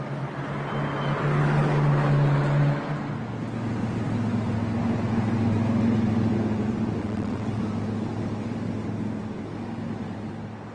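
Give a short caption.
Street traffic.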